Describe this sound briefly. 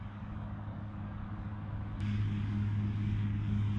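Claas Dominator 218 Mega combine harvester running under load while harvesting rapeseed, a steady engine hum over the threshing noise.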